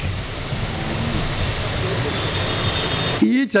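Steady low engine rumble with hiss, like a motor vehicle running close by; a man's voice comes back in near the end.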